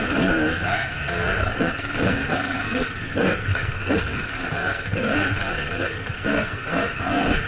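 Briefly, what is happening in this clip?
Dirt bike engine revving up and down continuously as it is ridden over rough trail, heard from a helmet-mounted camera, with frequent knocks and rattles from the bumps.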